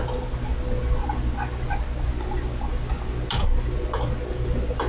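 Sharp computer mouse clicks: one at the start, then a few more about three and a half to five seconds in, the last two in quick succession, over a faint steady hum.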